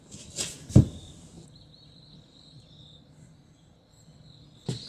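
Insects chirring steadily in the background, with a rustle and a sharp thump about a second in and another knock near the end.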